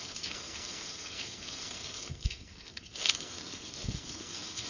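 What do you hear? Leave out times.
Water spraying from a garden hose.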